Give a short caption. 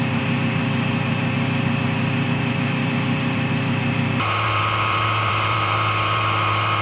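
Turbine engine and ramp machinery noise around a ski-equipped C-130 transport.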